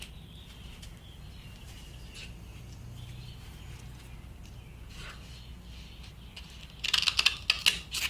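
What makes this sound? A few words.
scissors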